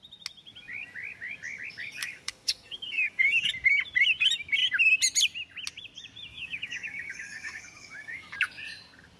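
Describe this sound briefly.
White-rumped shama singing a run of varied phrases: clear whistles, sharp chirps and fast trills, coming in bursts with short gaps.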